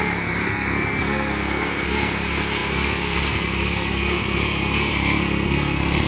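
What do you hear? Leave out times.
212cc single-cylinder small engine on a lawn-tractor go-kart running steadily under load, driving the kart through a centrifugal clutch and belt.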